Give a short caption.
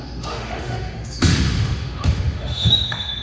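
Volleyball rally in a gymnasium: sharp slaps of hands and arms on the ball, and the ball hitting the hardwood floor, with echo in the hall.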